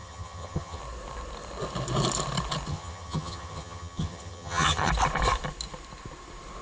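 Scuba diver's regulator exhaust bubbles from exhaling underwater, in two bursts: a softer one about one and a half seconds in and a louder one about four and a half seconds in.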